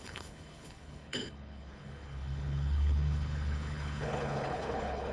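A sharp metallic clink as the leak detector's test rod meets the valve, then a steady low rumble, joined about three and a half seconds in by a rushing noise: the simulated sound of a water leak picked up through the valve.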